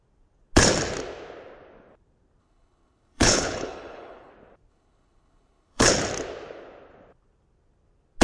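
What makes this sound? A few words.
rifle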